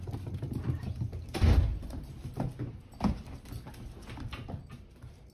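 A dachshund and a cat scuffling on a hard kitchen floor: scattered quick taps and scrabbling of claws and paws, with a louder thump about one and a half seconds in and another sharp tap a little later.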